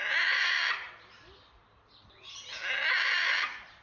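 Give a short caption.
A parrot giving loud, harsh calls, five in all.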